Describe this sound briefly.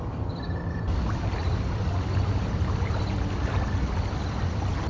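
Steady outdoor ambience.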